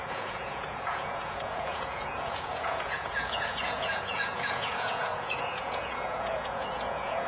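Outdoor ambience: a steady background hiss with birds calling in short chirps, thickest from about two and a half to four and a half seconds in, and a couple of sharp clicks, about a half and two and a half seconds in.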